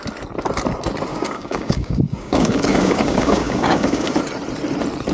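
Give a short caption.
Mountain bike rolling down a dirt forest singletrack.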